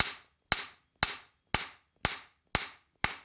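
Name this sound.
hammer on anvil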